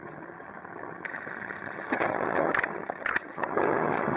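A dirt-jump bike's tyres rolling over packed dirt, growing louder as the rider comes close, with a few sharp knocks and clicks from the bike in the middle.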